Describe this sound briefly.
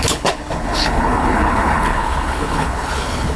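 Scattered sharp clinks and knocks of small metal steering-rack parts and tools being handled at a workbench, about seven in all.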